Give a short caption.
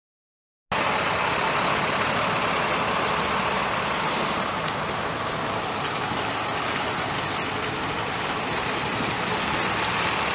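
The 6.0-litre V8 turbo diesel of a 2004 Ford F550 Super Duty bucket truck running steadily at idle.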